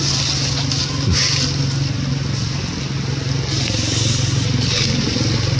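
A small engine running steadily, a low even hum, with a few brief rustling hisses over it.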